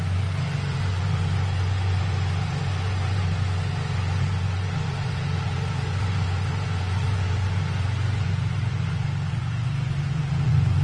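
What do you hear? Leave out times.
Ferrari 550 Barchetta's 5.5-litre V12 idling steadily.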